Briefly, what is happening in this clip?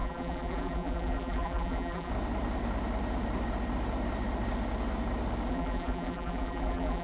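2007 Mercedes-Benz MBE4000 inline-six diesel engine idling steadily.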